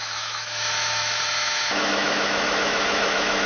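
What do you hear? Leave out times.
Belt sander running with a steady motor hum while a rusty hammer head is pressed against the moving belt, grinding its faces flat.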